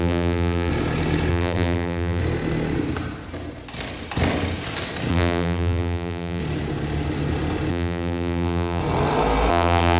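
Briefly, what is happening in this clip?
Small two-stroke engine of a motorized backpack sprayer running with a harsh, unpleasant sound.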